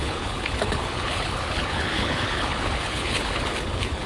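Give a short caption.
Steady wind rumble on the microphone.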